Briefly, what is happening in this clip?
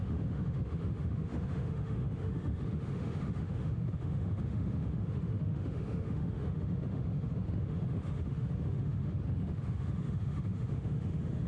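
Steady riding noise from a Honda CT125 Hunter Cub's 125 cc single-cylinder engine cruising at an even speed, mixed with wind rushing over the bike-mounted microphone.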